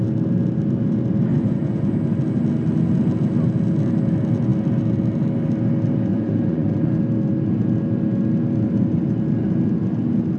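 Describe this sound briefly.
Cabin noise of a Boeing 737 climbing out after takeoff, heard inside the cabin: the steady roar of the jet engines and rushing air, with a few steady engine tones running through it.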